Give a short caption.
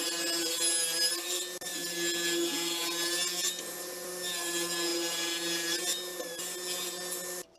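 Table saw running and ripping pine boards: a steady motor whine under the rough rasp of the blade through the wood.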